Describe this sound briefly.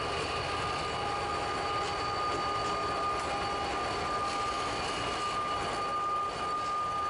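Diesel freight train led by an EMD SD60 and a GE C44-9W locomotive approaching and passing close by, with engine rumble and a steady high-pitched wheel squeal.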